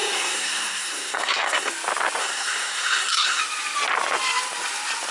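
Paintbrush scrubbing liquid rust converter onto a rusty steel battery tray in about four short scratchy strokes. Behind it a vehicle passes, its faint whine falling slowly in pitch.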